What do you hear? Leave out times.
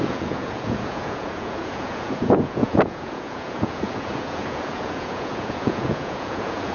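Wind buffeting the microphone in gusts over a steady rush of open sea water, heard from the deck of a moving ship.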